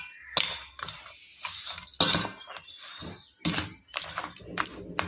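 Steel spoon stirring a dry flour-and-semolina mix in a metal bowl: irregular scrapes, with sharp clinks of spoon against bowl about five times.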